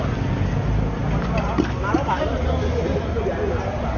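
Busy street ambience: background voices of people talking over a low traffic rumble, with two sharp knocks about two seconds in.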